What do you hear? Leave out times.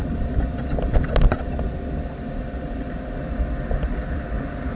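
A wheelchair rolling along a pavement, heard through a camera fixed to the chair.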